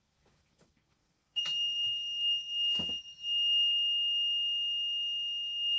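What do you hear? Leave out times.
Yanmar 2GM20 two-cylinder marine diesel being started.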